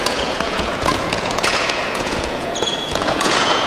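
Badminton rally sounds: a string of sharp racket hits on the shuttlecock and a short high shoe squeak on the court floor about two and a half seconds in, over the steady background noise of a large sports hall.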